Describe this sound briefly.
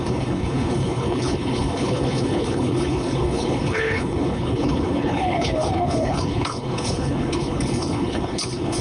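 Long-handled steel ladle stirring and scraping Maggi noodles in a steel kadhai over a gas burner, with repeated metal-on-metal clinks over a steady rushing noise.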